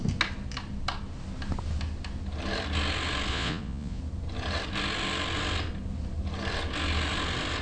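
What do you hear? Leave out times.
Rotary-dial telephone being dialled: a few sharp clicks and knocks as the handset is picked up.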